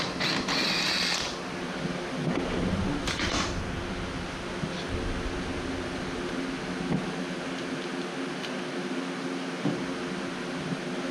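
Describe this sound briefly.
Handheld cordless power tool whirring in short bursts as it spins out fasteners.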